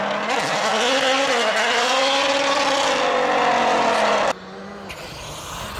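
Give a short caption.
Rally car engines revving hard, the pitch sweeping up and down through throttle lifts and gear changes.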